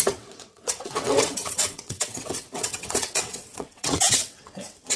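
Metal chassis of a valve radio being worked out of its wooden cabinet: irregular scraping, knocking and rattling of metal against wood.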